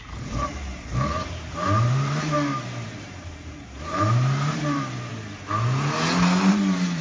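Toyota Corolla engine revved three times through its dual-tip exhaust, each rev climbing and falling back to idle, the last one highest.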